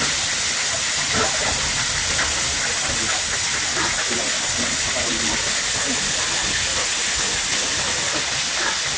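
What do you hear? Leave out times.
Steady hiss of background noise, with a few faint short sounds scattered through it.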